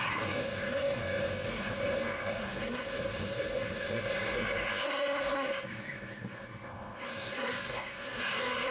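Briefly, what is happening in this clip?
Small nitro (glow-fuel) engine of a 1:10 Serpent 720 RC touring car running at high revs with a high-pitched whine, its pitch climbing and dropping with the throttle and sweeping down each time the car passes, several times over.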